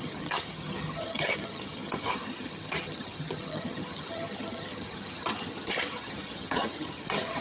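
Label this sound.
stirring spoon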